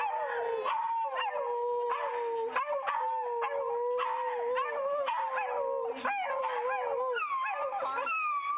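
A pack of beagles howling and baying together: one long, steady howl holds beneath shorter rising and falling howls and sharp barks, and the long howl breaks off about three-quarters of the way through.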